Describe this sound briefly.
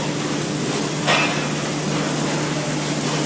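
Silicon steel slitting line running.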